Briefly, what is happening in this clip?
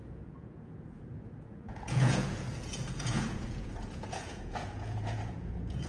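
Ice cubes being scooped and dropped into a clear plastic cup.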